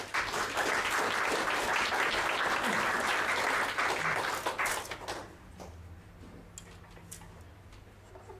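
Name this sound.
applause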